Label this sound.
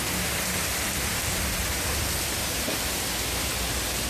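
rain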